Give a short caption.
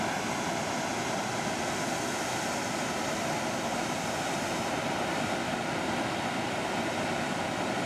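Twin Rolls-Royce Viper jet engines of a jet-powered fire truck running with a steady loud rush and whine.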